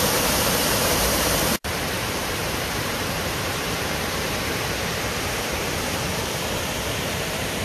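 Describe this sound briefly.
Waterfall pouring into its pool: a steady rush of falling water.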